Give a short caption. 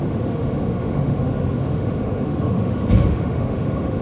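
Seoul Subway Line 2 electric train running, a steady rumble heard from inside the car with a faint steady hum.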